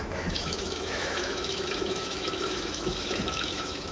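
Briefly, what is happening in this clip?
A soft knock.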